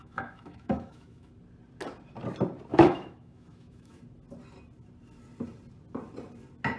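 Irregular knocks and clatter of wooden boards and a hand tool being moved and set down on a wooden workbench, about eight separate knocks with the loudest near the middle.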